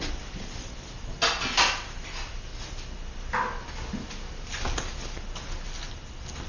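Clothing rustling as a hooded sweatshirt is pulled on and settled, in short faint swishes with a few light clicks; the loudest swish comes about one and a half seconds in.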